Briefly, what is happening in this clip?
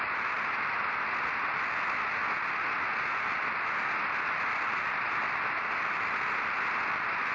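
Steady, loud static hiss of an open radio or communications channel carrying no voice, with a faint low hum underneath.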